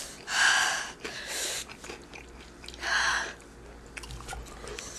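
Close-miked mouth sounds of people eating fiery-hot instant noodles: chewing, with three short breaths through the mouth against the chilli burn.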